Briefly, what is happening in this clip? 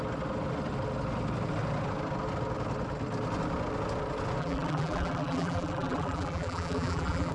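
A 212cc 6.5 hp single-cylinder four-stroke inboard engine running steadily under load, driving a surface-drive propeller that churns the water behind the boat.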